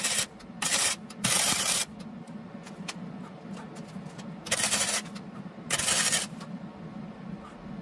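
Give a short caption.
Wire-feed (MIG-style) welder laying a series of short tack welds on a scooter frame.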